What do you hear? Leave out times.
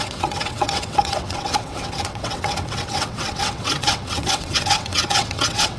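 A Japanese shoulder plane (kiwa-ganna) shaving the inside corner of a timber joint in runs of quick, short strokes. Pauses and a few sharp single knocks break up the runs.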